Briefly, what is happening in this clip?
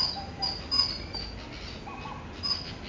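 Indian palm squirrel giving its repeated sharp, high-pitched chirping call.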